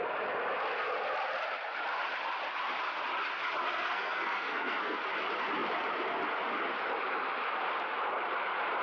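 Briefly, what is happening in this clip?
Delta-wing jet aircraft flying past during a display, its engine noise loud and steady, with the pitch of the noise slowly shifting.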